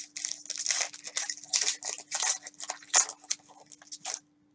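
Shiny plastic wrapper of a Panini Prizm basketball card pack crinkling and tearing as it is pulled open: a run of irregular crackles and snaps that stops shortly before the end.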